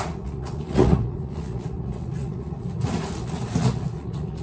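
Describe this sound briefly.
Kitchen handling sounds at the counter: a few knocks and bumps, like a cupboard or appliance door and items being set down.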